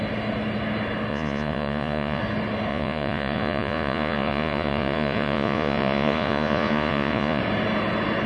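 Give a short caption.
Boeing 777 freighter's GE90 turbofan engines running as the jet taxis: a steady jet whine over a constant low hum.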